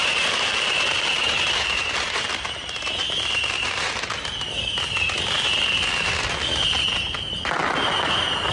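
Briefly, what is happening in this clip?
Consumer fireworks going off.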